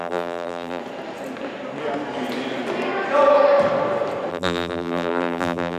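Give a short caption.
A basketball dribbled on a hardwood gym floor during live play, with spectators and players yelling, echoing in a large gym.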